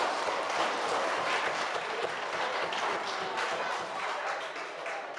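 Audience applause, many hands clapping, with voices mixed in, easing off near the end.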